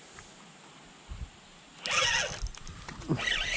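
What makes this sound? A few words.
fishing reel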